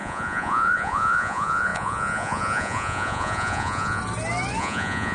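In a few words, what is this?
siren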